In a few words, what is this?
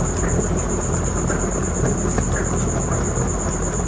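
rabbit chewing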